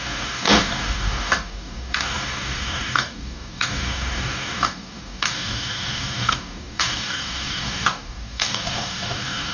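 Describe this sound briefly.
Small DC gear motor whirring as it slides a model gate open in short runs, starting and stopping several times. About ten sharp clicks punctuate the runs, typical of the control board's relays switching the motor.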